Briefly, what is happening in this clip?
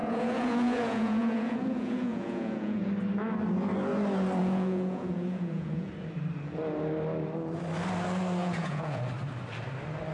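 Rally car engines running at high revs as the cars are driven hard through a corner. The engine note falls slowly, and three louder, harsh surges come as cars pass.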